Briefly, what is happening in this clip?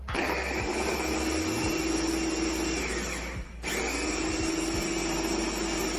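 Signora Daily Chopper's 300-watt electric motor running with its stainless blades chopping shallots, garlic, candlenuts and onion with oil into a fine paste.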